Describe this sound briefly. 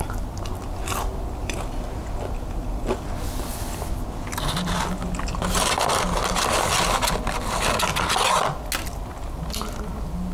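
Close-miked eating of McDonald's chicken nuggets and french fries: crunchy bites and chewing.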